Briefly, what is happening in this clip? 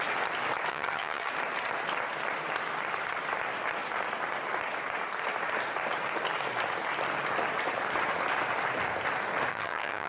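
Concert audience applauding.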